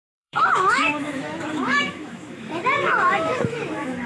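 Young children's high-pitched voices calling out and chattering in three short bursts, their pitch swooping up and down, after half a second of dead silence at the start.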